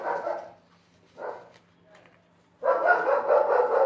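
A dog barking repeatedly: a few short barks, then a longer run of barks starting about two and a half seconds in.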